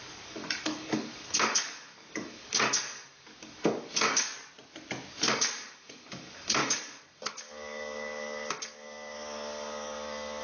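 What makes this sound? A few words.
nail gun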